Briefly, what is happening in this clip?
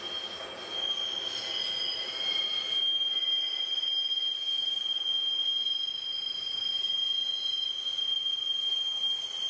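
Nuclear flask train's wheels squealing as it rolls slowly around curved track.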